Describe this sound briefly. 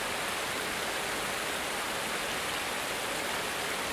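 Small cascade of stream water spilling over a low concrete weir: a steady, even rush of water.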